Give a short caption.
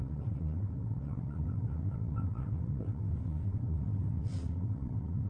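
Steady low room hum.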